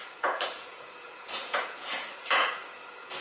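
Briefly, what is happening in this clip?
Kitchen knife chopping aubergine on a wooden cutting board: a string of sharp, irregular knocks as the blade meets the board.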